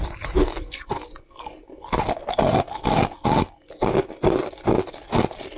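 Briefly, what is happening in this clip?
Ice shapes being bitten and chewed right at the microphone: a rapid run of crisp crunches and cracks, with a few short pauses between bites.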